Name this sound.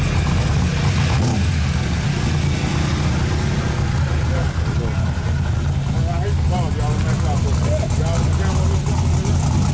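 car engine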